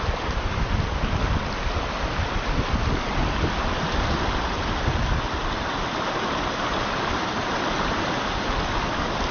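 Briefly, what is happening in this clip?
Fast, shallow river rushing over stones in a steady roar of water, with a gusty low rumble of wind buffeting the microphone.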